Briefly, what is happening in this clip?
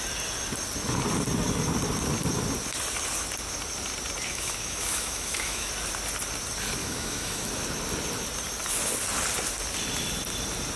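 Breath blown in several soft, rushing puffs onto the embers of a small wood fire to fan it, over a steady high drone of insects.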